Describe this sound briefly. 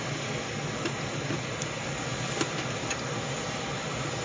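Steady machinery hum in a Dash 8 Q400 cockpit, with scattered sharp clicks and taps from parts being handled.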